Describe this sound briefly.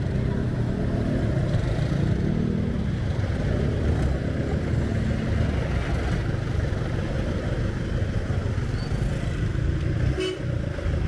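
Dense rush-hour motor traffic at close range: vehicle engines running in a steady low rumble.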